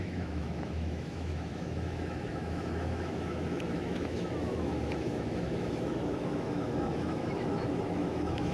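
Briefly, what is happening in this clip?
Steady low outdoor rumble.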